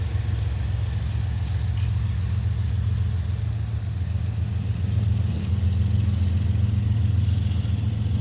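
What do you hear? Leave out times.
Diesel-electric locomotives of a BNSF freight train passing close by: a steady low engine drone that grows a little louder, over wheel and rail noise.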